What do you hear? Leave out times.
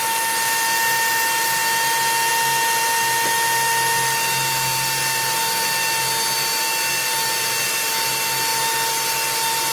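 A few knocks.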